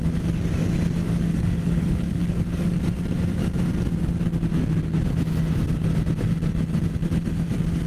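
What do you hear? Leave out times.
Suzuki GSX-S1000's four-cylinder engine pulling steadily under way with a deep note.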